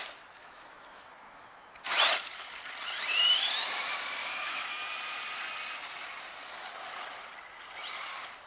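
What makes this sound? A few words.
RC car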